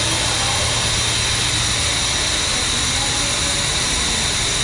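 Steady industrial noise of steam distillation equipment running: a constant hiss over a low, even hum, unchanging throughout.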